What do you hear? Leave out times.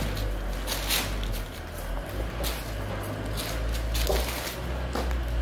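Thin cherry wood veneer sheets being handled and laid down by hand, giving a few short swishing flaps.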